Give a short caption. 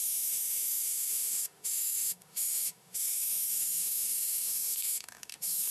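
Aerosol can of decoy conditioner spraying in a run of hissing bursts.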